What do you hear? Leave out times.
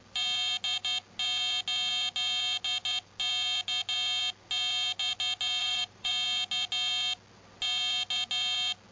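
An old Apple IIc speaker driven straight from an Arduino's pin 13 beeps out the amateur radio callsign KD8KXK in Morse code: a buzzy beep keyed on and off in dots and dashes. The callsign repeats in a loop.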